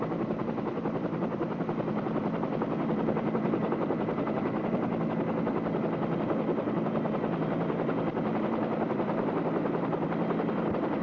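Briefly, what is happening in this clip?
UH-1 Huey helicopter running steadily as it flies in on approach, its turbine and rotor making a constant drone with a steady low hum.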